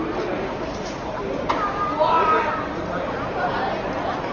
香港天水圍天瑞路天瑞邨羅馬廣場 - 天瑞邨羅馬廣場聲境
天瑞邨羅馬廣場的聲境中, 有人聲, 鳥聲...